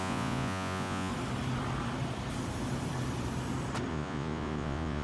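Taiwan Railway EMU800 electric multiple unit pulling out past the platform, its cars rolling by with a steady low electric hum and wheel-on-rail noise.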